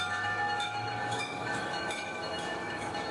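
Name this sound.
fire engine bell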